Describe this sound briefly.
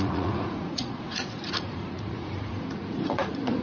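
Screwdriver clicking and scraping against a plastic baffle on an angle grinder armature shaft as it is pried off.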